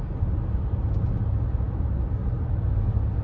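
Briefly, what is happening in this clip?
Tyre and road noise of a car driving over a highway bridge, heard inside the cabin: a steady low rumble.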